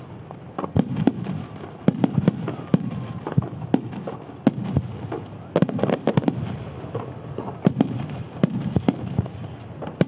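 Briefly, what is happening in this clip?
Japanese starmine fireworks, shells launching and bursting in rapid succession.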